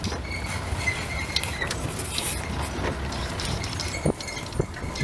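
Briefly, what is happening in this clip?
Open safari jeep driving on a rough dirt track: a steady engine and road rumble.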